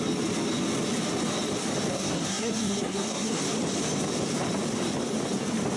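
Classic two-axle Lisbon electric tram running along its line, heard on board: a steady noise of wheels on the rails and the running gear.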